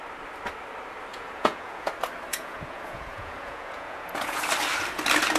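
Fabric curtain rustling loudly against the phone as it is brushed aside, for about the last second and a half. Before that come a few sharp clicks over a steady hiss.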